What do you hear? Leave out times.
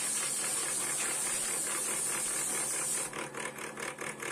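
Homemade four-axis CNC machine milling a spinning wooden blank with a 6 mm two-flute flat-end mill: a steady motor whine that pulses fast and evenly.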